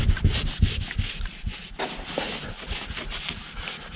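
A rag rubbing softened 3M adhesive residue, turned gel-like by Rapid Remover, off a car door: a quick run of scuffing strokes that is busiest in the first second, then thins out and fades.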